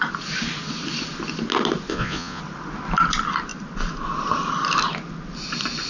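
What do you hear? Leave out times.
A man breathing hard through his mouth against the burn of a Carolina Reaper chilli.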